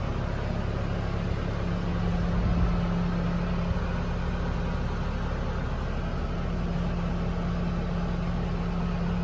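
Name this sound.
diesel engine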